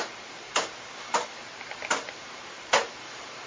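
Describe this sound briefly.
Laptop being clicked.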